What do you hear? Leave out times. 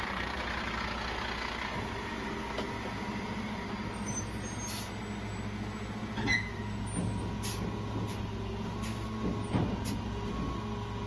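Freightliner side-loader garbage truck's diesel engine idling steadily.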